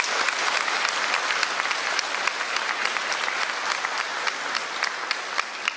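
Audience applauding in a hall, a dense run of many hands clapping that gradually tapers off near the end.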